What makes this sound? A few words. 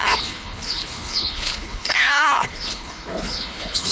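cat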